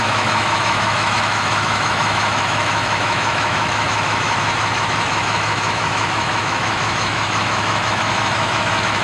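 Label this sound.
truck engine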